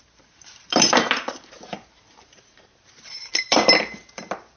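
Pieces of scrap brass plumbing hardware clattering and clinking together in two short bursts, about a second in and again near three and a half seconds, the second ending in a bright metallic ring.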